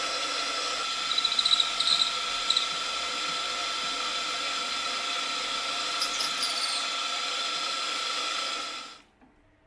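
Mini milling machine running with a steady whine as chamfering cutters cut the edges of a stepped bore in an aluminium block, with a few brief squeals from the cutter. The sound cuts off suddenly near the end.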